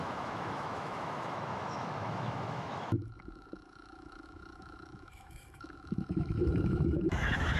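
A steady rush of sea water and surf. About three seconds in it cuts to a quieter underwater recording with steady tones and a sea lion's low calls, which grow louder about two seconds later. Near the end a louder mix of water and seabird cries sets in.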